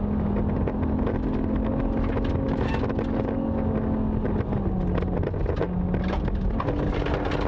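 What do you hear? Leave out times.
Rally car engine running hard on a gravel special stage, heard inside the cabin, with gravel clattering against the car.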